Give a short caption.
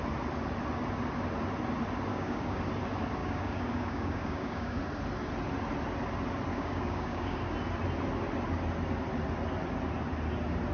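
Interior noise of a rubber-tyred Montreal metro Azur train running through the tunnel: a steady hum and rumble of motors and tyres.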